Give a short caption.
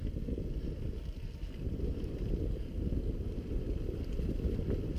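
Wind rushing over the microphone of a chest-mounted camera on a mountain bike riding fast down a dirt forest trail, mixed with tyre rumble over the ground.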